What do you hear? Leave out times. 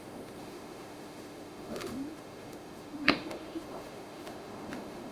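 Sharp single knocks of a stone hammer striking a nut on a rock anvil as a capuchin monkey cracks it open.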